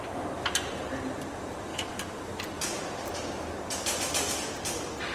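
Sharp metallic clicks and clinks of small parts being handled and unfastened on an electric motor's chain-drive mount, scattered singly and bunched closer together about three and a half seconds in, over steady background noise.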